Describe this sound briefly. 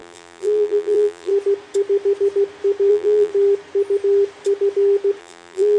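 Yaesu FT-991A's CW sidetone while the radio transmits: a single steady tone keyed on and off in Morse code, computer-keyed from DM780 with even, machine-regular timing. Faint clicks come now and then.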